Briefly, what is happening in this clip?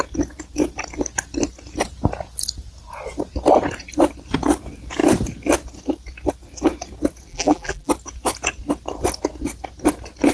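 A person chewing and crunching food in a steady run of quick bites, with a couple of short pauses.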